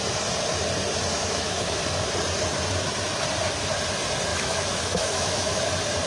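Steady rushing background noise with a faint hum, and one short click about four and a half seconds in.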